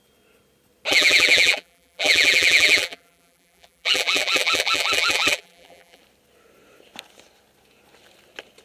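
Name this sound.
airsoft gun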